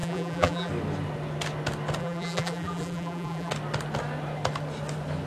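Keys of a large desk calculator pressed one by one through its plastic wrapping, making irregular sharp clicks with uneven gaps between them, over a steady low hum.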